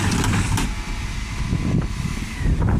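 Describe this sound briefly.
Dennis Elite 6 refuse truck's Terberg TA-DE bin lift raising and tipping wheelie bins, with the truck's engine running under the hydraulic load and repeated knocks and bangs from the bins being emptied.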